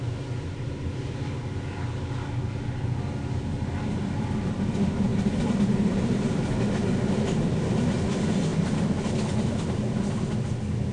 TRAIN INTERION OPEN WINDOW
Sound recording of the interior of a moving train with the compartment window open
rail, railroad